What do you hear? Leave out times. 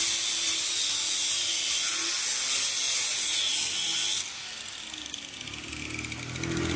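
Angle grinder with a cutting disc cutting through the steel casing of a motorcycle exhaust muffler in several passes, a loud hissing grind each time the disc bites.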